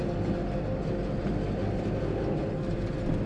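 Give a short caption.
Tractor engine running under load, heard from inside the cab, its pitch rising and falling a few times as engine speed changes.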